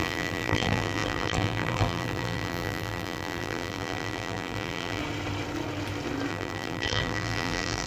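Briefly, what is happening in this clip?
Pot of beans simmering on a gas stove with a steady hiss, while a serving spoon stirs and scoops the beans, knocking sharply against the stainless steel pot several times.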